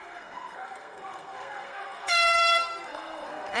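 Round-ending horn in an MMA cage bout: one loud, flat, steady blast of about half a second, a little over two seconds in, marking the end of the round. Low arena crowd noise comes before it.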